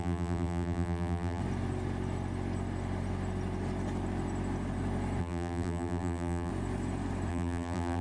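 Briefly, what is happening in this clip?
Large whole-tree chipper's diesel engine running steadily under load as tree trunks are fed in, a constant engine drone with a rougher chipping noise over it.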